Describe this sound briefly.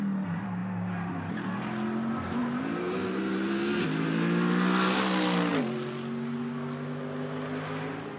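Mercedes-AMG GT3 race cars' V8 engines at full throttle on a circuit.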